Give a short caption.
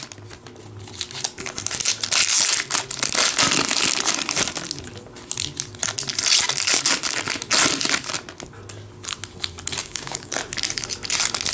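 Foil wrappers of Topps trading card packs crinkling and tearing as they are ripped open and handled, one pack after another.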